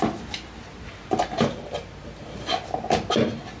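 Irregular clicks and knocks of a glittered bell ornament being handled as its metal cap and hanger are worked loose by hand, the sharpest knock a little before the end.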